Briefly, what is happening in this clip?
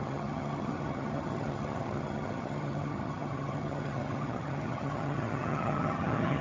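Airbus A319-132 airliner on final approach, its two IAE V2500 turbofan engines giving a steady jet rush.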